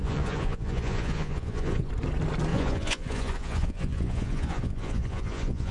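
Wind buffeting the microphone over the low, steady hum of a boat engine running at idle on open water; the hum drops away about two and a half seconds in.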